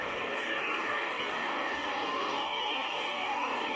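Radio-controlled model fire trucks running, a steady mechanical whir.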